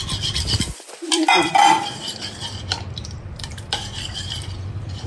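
A steel spoon stirs arrowroot powder into water in a ceramic plate, scraping and clinking against the plate. Two louder clinks come close together about a second in.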